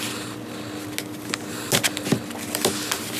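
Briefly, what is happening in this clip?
Weeding cut craft vinyl by hand with a hook tool.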